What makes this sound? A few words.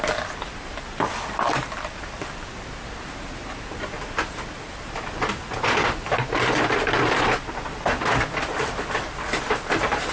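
plastic packaging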